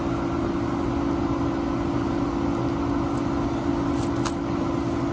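Steady hum of the Ram ProMaster camper van's engine idling, with two short metallic clinks about three and a half seconds in from snow chain links being fitted on the front tire.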